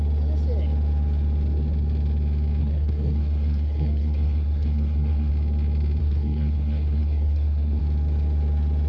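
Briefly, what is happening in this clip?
Narrowboat's inboard diesel engine running steadily under way, a loud, deep, even drone.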